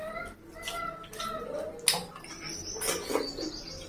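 Close-up mouth sounds of eating mutton on the bone by hand: wet sucking and chewing with sharp clicks, and short wavering high-pitched squeaks in the first half.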